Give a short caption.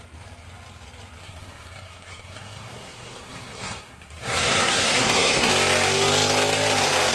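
Street drag car's engine running at the starting line.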